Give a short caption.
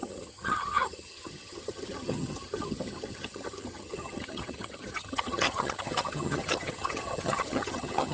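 Pigs grunting.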